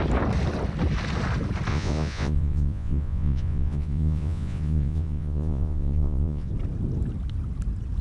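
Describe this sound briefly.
Wind buffeting the microphone and lake water splashing against a canoe on choppy water.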